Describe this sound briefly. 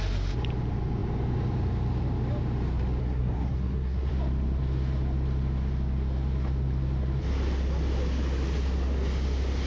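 Fishing boat's engine running under way, with rushing wash and wind.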